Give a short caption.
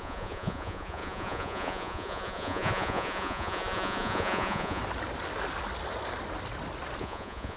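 Wind buffeting the microphone over the wash of sea waves.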